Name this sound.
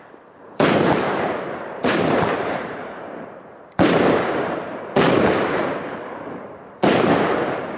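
fireworks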